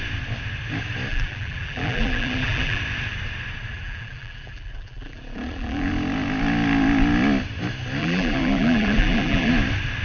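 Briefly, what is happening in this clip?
Husqvarna FE 250 four-stroke single-cylinder enduro bike engine heard from the rider's helmet, revving up in rising sweeps and easing off again and again as the bike accelerates along a dirt track.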